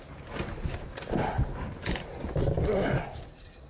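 Crumpled newspaper packing rustling and crinkling against a cardboard box as a wrapped object is lifted out, with a couple of short wordless vocal murmurs about a second and a half and about two and a half seconds in.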